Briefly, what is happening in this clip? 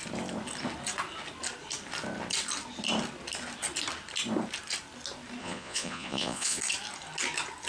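Close-up eating sounds of chewing fried tilapia and raw vegetables by hand: many irregular lip smacks, mouth clicks and crunches.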